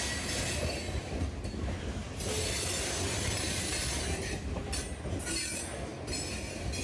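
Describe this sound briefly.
Covered hopper cars of a Hartwell Railroad freight train rolling past close by, their wheels rumbling steadily on the rails. High-pitched wheel squeal rises again and again.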